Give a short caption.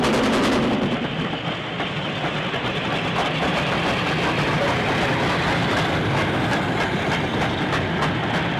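WD Austerity 2-8-0 steam locomotive working hard with a freight.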